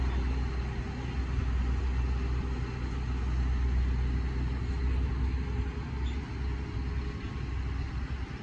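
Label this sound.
crane engine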